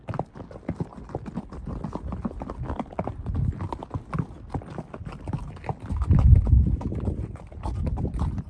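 Criollo horses' hooves clip-clopping in a dense, irregular run of hoofbeats, with a low rumble about six seconds in.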